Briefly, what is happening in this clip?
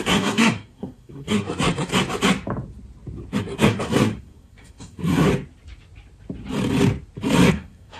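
A lemon being zested on a microplane grater propped on a wooden cutting board.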